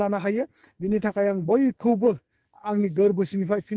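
A man talking steadily in Bodo, in phrases with short pauses. Behind him runs a steady, high-pitched insect trill.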